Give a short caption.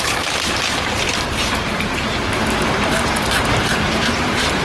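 Sausages frying in hot fat in a steel tray.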